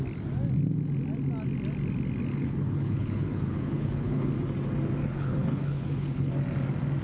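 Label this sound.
car engine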